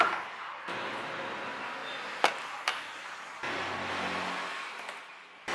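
Sharp plastic clicks and snaps as push-type trim clips are pried out of a plastic radiator cover with a clip-removal tool: one right at the start, two close together about halfway, and one near the end, over a steady background noise that changes abruptly at edits.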